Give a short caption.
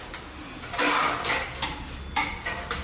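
Irregular knocks, bangs and clatters of household objects being handled, some sharp and some longer and scraping, over a faint steady low hum.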